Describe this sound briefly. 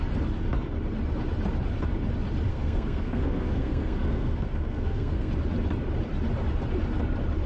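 Class 205 'Thumper' diesel-electric multiple unit running along the line: a steady low drone from its diesel engine and running gear, with occasional clicks from the wheels over rail joints.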